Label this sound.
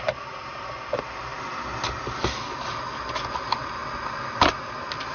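camp stove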